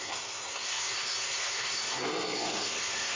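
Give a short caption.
Automatic assembly and screw-fitting machine running through its cycle.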